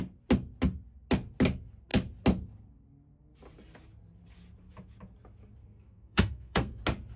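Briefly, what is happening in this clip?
Soft-faced mallet tapping a tapping block against the edge of vinyl click-lock planks to knock the joints closed, in quick runs of several taps with short pauses between.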